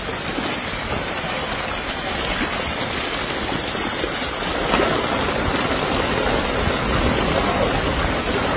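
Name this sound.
rain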